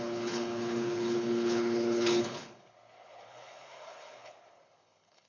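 Sears Craftsman 139.53415SR chain-drive garage door opener running, a steady motor hum with rattling from the drive, then stopping abruptly about two seconds in. A faint low hum carries on briefly after it stops.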